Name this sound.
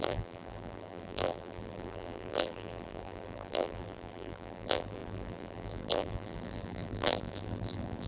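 footsteps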